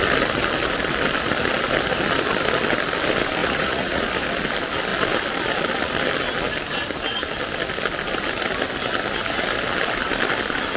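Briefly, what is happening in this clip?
Heavy rain falling on a paved street: a steady, dense hiss of rain on wet ground.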